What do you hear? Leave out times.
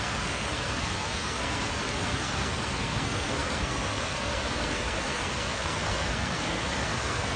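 Waterfall rushing, a steady, unbroken wash of falling water.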